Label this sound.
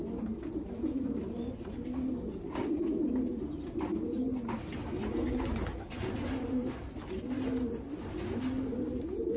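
pigeon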